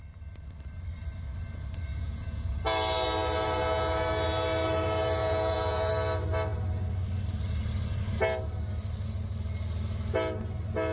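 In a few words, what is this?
train horn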